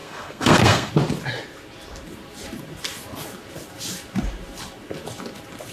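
Two judoka landing together on the tatami at the end of a soto makikomi throw: one heavy thud with a slap on the mat about a second in. Faint shuffling follows as they get up.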